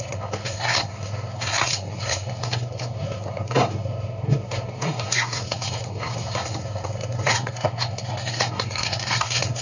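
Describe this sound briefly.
Trading card packs being opened by hand: foil pack wrappers crinkling and tearing, and cardboard pack boxes and cards being handled.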